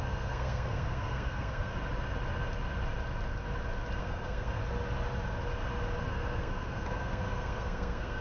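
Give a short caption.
Semi-truck driving at a steady speed: the diesel engine runs with a steady low rumble, mixed with road and tyre noise and a few faint steady tones.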